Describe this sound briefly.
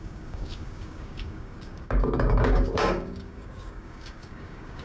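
Twinbird bread maker being loaded and started.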